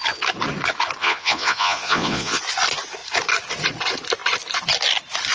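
Giant panda biting and chewing a bamboo shoot: irregular crisp crunches and tearing as it strips the fibrous husk, with softer munching between the bites.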